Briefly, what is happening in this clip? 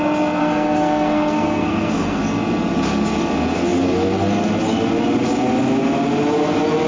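EMU local train rolling past with its electric traction motors whining in several tones.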